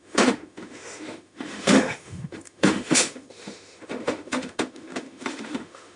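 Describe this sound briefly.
Side panel of an old Dell computer tower's case being unlatched and pulled off: a series of plastic and metal clacks, knocks and rattles.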